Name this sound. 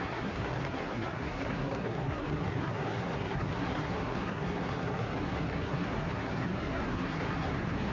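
rain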